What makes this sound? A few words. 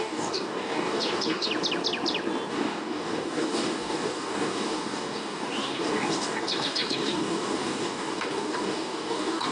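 bird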